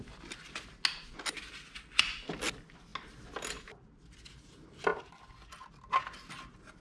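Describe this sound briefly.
Hand-tool work on an engine: a ratchet and socket on bolts.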